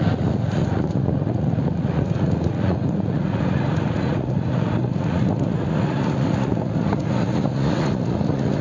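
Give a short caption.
Motorcycle being ridden at a steady pace: a continuous, even engine drone with road and wind noise over it.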